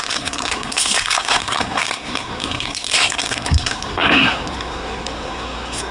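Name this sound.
foil wrapper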